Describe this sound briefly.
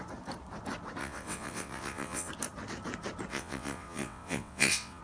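A small dog digging and pawing at a fabric couch cushion.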